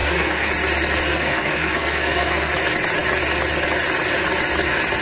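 Audience clapping and cheering, loud and steady.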